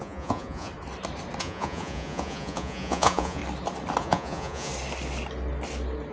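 Wooden chopsticks tapping and scraping against a paper takeaway box as it is handled, a run of light clicks and taps that is busiest about three seconds in. About four and a half seconds in comes a brief papery rustle as a cardboard box is moved on the table.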